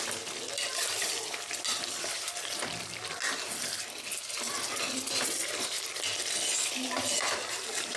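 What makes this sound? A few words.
frying food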